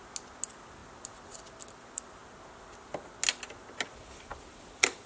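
Small scattered clicks and taps of a Phillips screwdriver working screws into the plastic high-mount third brake light housing as it is screwed back into place. A few faint ticks at first, then a cluster of sharper clicks in the second half, the loudest just after four and a half seconds in.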